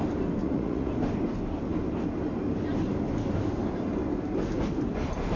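Sagano scenic trolley train running along the track, a steady rumble of wheels and carriage heard from aboard, with a few clicks near the end.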